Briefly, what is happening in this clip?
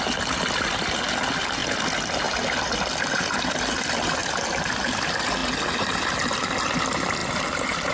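Snowmelt water running and trickling steadily.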